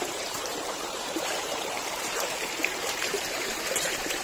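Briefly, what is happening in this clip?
Forest stream flowing and trickling in a steady wash of water noise.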